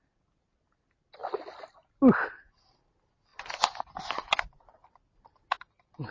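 Water splashing in short bouts, about one and a half seconds in and again around four seconds, as a big hooked hampala thrashes at the surface while being landed. A man's short exclamation just after two seconds is the loudest sound, with another near the end.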